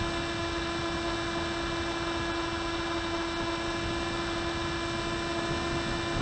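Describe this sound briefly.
Electric motor and propeller of an RMRC Penguin FPV plane in steady cruise, heard from the onboard camera: a constant droning whine over rushing wind noise.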